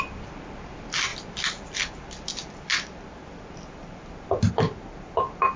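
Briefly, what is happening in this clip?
Utensils clinking and knocking against a glass mixing bowl during mixing: irregular sharp taps, some with a brief glassy ring, coming in small clusters.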